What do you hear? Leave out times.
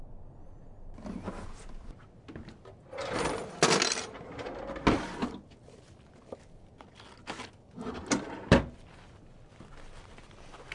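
A wooden drawer being opened and rummaged through, with rustling as disposable gloves are pulled from their cardboard box and a few sharp knocks.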